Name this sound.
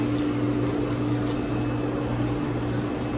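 elevator door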